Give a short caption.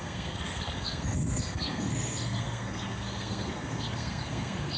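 Small birds chirping and singing in short, quick calls, over a low steady hum and faint outdoor noise.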